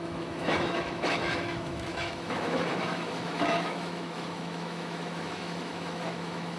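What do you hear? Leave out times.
High-reach demolition excavator's diesel engine running steadily.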